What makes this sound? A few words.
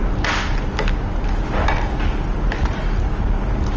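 rumble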